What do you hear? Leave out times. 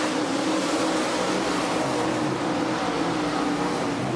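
A pack of dirt modified race cars' V8 engines running hard together around a dirt oval, a steady, loud engine noise heard from the grandstand.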